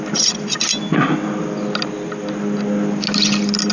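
Small clicks, scrapes and rattles of a muzzleloader rifle being handled at its muzzle: a few sharp clicks about half a second in, a short scrape just after a second, and a quick run of crisp clicks near the end, over a faint steady hum.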